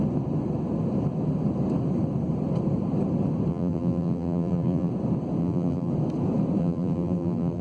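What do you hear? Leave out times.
Steady low roar of an Airbus A320-family airliner's jet engines and airflow, heard inside the passenger cabin during the climb after takeoff.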